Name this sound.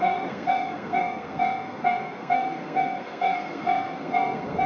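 crossing bell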